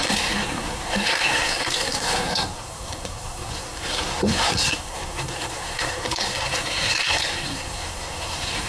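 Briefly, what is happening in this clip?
Scattered knocks and scraping of hand tools and boots on cedar cants, with a few sharper knocks standing out.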